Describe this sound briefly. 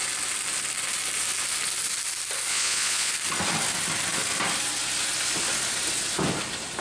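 Hatch green chilies sizzling under an oven's broiler element as their skins blister and char, with a few sharp metallic clicks from tongs and the oven rack.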